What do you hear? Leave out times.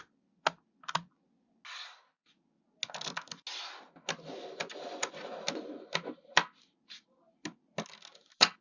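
Small magnetic balls clicking together as they are pressed into place by hand, in irregular sharp clicks with a few stretches of denser rattling.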